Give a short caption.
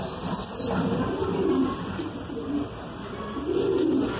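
Cage birds calling.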